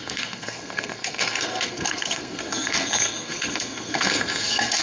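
Irregular light clicks and knocks of a rotary desk telephone's housing and chassis being handled and turned over in the hands.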